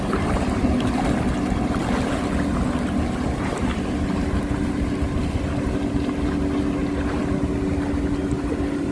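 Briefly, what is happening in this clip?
Small Yamaha jet ski running steadily, a constant engine drone with the hiss of its wake and spray on the water.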